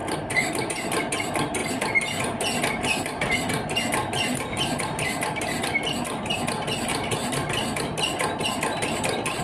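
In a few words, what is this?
machine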